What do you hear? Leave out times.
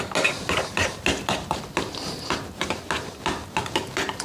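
A spoon stirring thick tomato sauce and paste in a glazed ceramic bowl.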